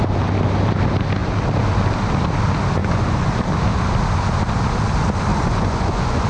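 Wind rushing over the microphone of a camera mounted on the hood of a vehicle driving at road speed, mixed with tyre and road noise: a steady, even rush with no change.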